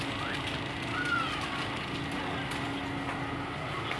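Steady rumble and hum of a passenger ferry's machinery, heard on board.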